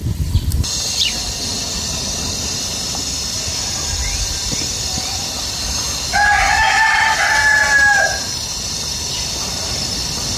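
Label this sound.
rooster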